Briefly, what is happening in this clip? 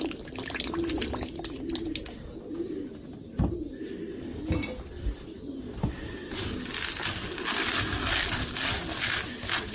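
A hand stirring a bucket of racing-pigeon corn mix (peas, maize and wheat) wet with a thick vitamin juice.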